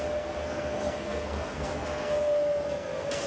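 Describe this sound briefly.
Inside an SMRT APM 100 rubber-tyred light rail car running along its guideway: a steady motor whine over a low rumble, with a few sharp clicks.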